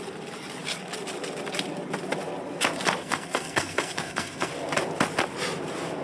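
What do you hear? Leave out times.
Gloved hands patting down potting soil around a plant in a plastic pot.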